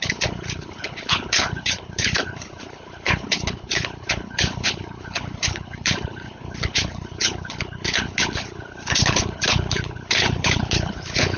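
A deck of oracle cards being shuffled by hand: a soft run of irregular card clicks and slaps, several a second.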